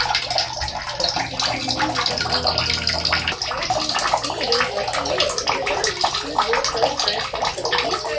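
Bathwater sloshing and splashing in a bathtub, with irregular small splashes as a toy is pushed through the water.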